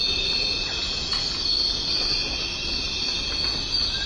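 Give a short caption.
Nature ambience: a steady chorus of insects.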